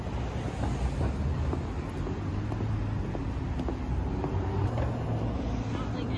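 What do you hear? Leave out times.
City street traffic: a steady low rumble of passing cars.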